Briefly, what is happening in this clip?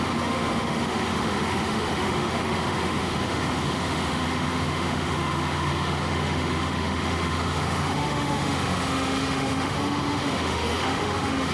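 Komatsu PC800LC hydraulic excavator working a digging and loading cycle: a loud, steady diesel engine drone with higher tones that waver slightly in pitch as the machine works.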